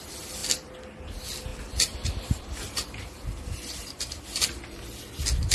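Handling noise from a telescoping selfie-stick tripod being held and adjusted: low rubbing and knocking with several sharp plastic clicks, heaviest near the end.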